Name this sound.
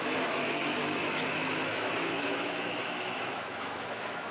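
traffic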